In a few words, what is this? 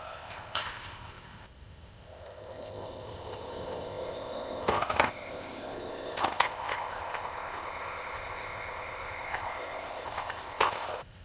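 toy truck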